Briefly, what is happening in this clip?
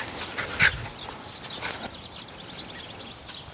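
Rat terrier panting after a run, with rustling and crackling from the grass.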